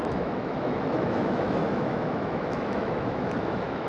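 Steady rumble of traffic on the highway bridge overhead.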